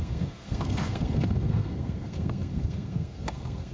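Tennis ball knocked by rackets and bouncing on a clay court: a few sharp knocks, the loudest about three and a half seconds in, under a heavy rumble of wind on the microphone.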